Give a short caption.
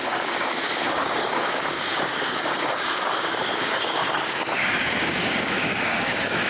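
Airliner engines running close by on the ground, in three cuts. First a De Havilland Canada Dash 8 Q400's twin turboprops with their propellers turning.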